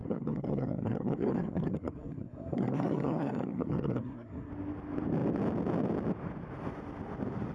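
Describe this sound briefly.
Road traffic heard from a moving bicycle: car engines and tyres passing close by, including a car overtaking the cyclist very close, over a steady rumble of wind on the camera's microphone.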